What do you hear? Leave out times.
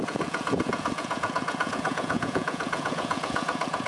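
Two-wheel walking tractor's single-cylinder diesel engine running steadily as the machine works through a flooded rice paddy.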